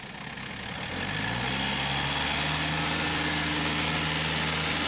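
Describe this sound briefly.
Yanmar tractor's diesel engine working steadily under load as its steel cage wheels churn through deep paddy mud.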